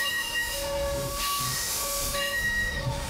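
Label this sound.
steam locomotive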